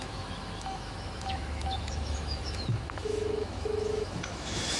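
A telephone's double ring: two short, identical low buzzing tones in quick succession about three seconds in. Faint bird chirps and a sharp click come before it.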